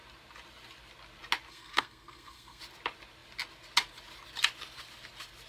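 Cosmetic packaging being handled by hand: about a dozen irregular, sharp clicks and taps as a skincare product's tube and packaging are turned over. A faint low hum runs underneath.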